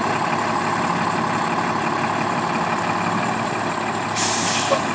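Fire engine idling steadily, with a short hiss near the end.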